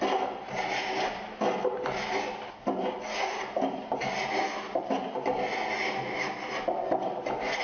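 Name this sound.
hand plane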